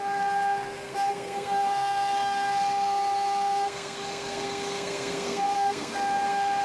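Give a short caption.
2.2 kW water-cooled spindle of an SM-4040 mini CNC router, with its cutter engraving a metal block, likely aluminium. It gives a loud, steady high-pitched whine over a cutting hiss, briefly dipping now and then as the cut changes.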